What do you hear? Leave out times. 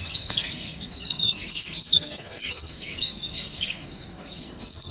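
Cikrak daun (mountain leaf warbler) singing.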